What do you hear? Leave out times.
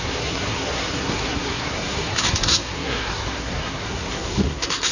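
Steady rushing outdoor noise.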